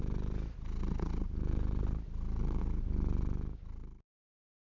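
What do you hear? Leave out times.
A cat purring close to the microphone, the purr swelling and dipping with each breath, in and out.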